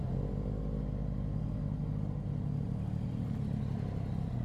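Triumph Street Triple 660 S motorcycle's three-cylinder engine with a full Scorpion exhaust, running steadily at low revs.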